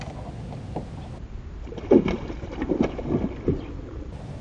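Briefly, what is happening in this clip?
Hooked largemouth bass thrashing at the water's surface beside a kayak as it is fought and landed.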